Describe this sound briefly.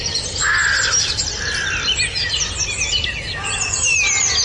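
Dawn chorus of many songbirds chirping and trilling, several at once and overlapping throughout.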